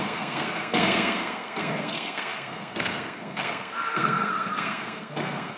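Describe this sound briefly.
A series of irregularly spaced thuds and thumps from a staged slapstick fight, echoing in a large arena.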